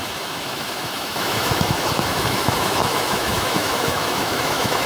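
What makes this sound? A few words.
stream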